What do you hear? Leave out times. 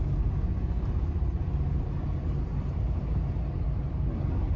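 Semi-truck diesel engine running steadily at low speed, heard from inside the cab as the truck creeps across a rough gravel yard.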